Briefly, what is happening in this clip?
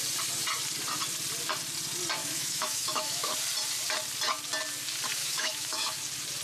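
Food sizzling as it fries in oil in a metal wok, with a metal spatula repeatedly scraping and clinking against the pan as it is stirred.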